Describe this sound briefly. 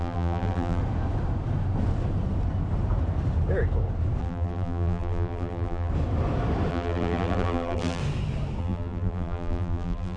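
Steady low rumble of road and wind noise from the open back of a moving tuk-tuk, tyres running over city streets with traffic around.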